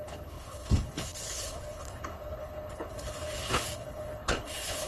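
RV auto-leveling system's jack motor running with a steady hum while the jacks extend. A few sharp knocks and clicks sound over it: a heavy knock about a second in, then two clicks near the end as the entry door latch is worked.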